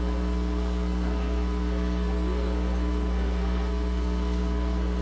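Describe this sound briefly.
Steady low electrical mains hum on the audio feed, with a stack of constant higher tones above it and no change throughout.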